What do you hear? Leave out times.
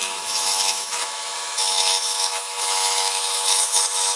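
Scheppach Deco scroll saw running steadily, its reciprocating blade cutting through 9 mm plywood.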